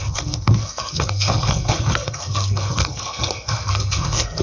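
Wooden spatula knocking against a plastic bowl and squelching through thick eba dough as it is mixed and turned, an irregular run of knocks, a few louder than the rest.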